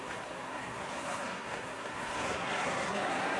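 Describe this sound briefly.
Gas torch flame hissing steadily against a steel bar, preheating it to about 300 °F before welding.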